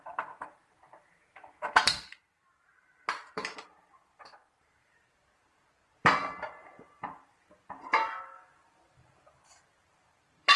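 A kadai being set on the stove and handled: scattered sharp clanks and knocks, the loudest about six and eight seconds in, each ringing briefly.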